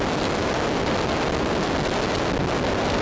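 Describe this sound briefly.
Steady rush of wind and road noise over the microphone of a camera mounted on a motorcycle at motorway speed.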